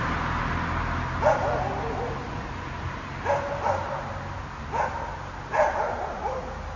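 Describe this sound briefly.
A car driving off.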